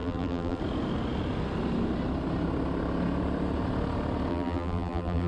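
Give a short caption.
Dirt bike engine running steadily at cruising speed on a gravel road, heard close up from the bike itself.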